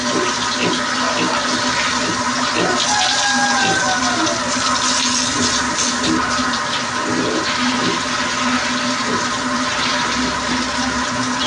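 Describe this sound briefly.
Water from a garden hose spraying onto a concrete pig-pen floor and onto pigs, a steady rushing splash.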